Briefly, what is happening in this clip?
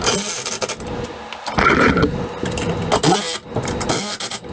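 Cordless drill or driver running in several short bursts on bolts through the steel carrier frame, with knocks between the bursts.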